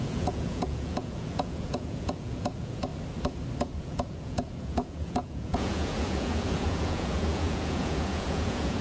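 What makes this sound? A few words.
chopping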